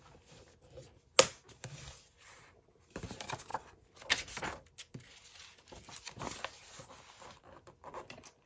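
A snap-button clasp on a faux-leather planner cover pops open with one sharp click, followed by paper pages being turned and smoothed down in a series of rustles.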